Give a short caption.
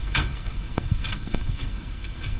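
Scattered light clicks and knocks of a plastic wall-switch module being handled and pushed into a wall box.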